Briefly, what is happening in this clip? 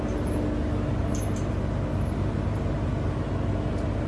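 Steady mechanical drone of machinery running in a cattle barn.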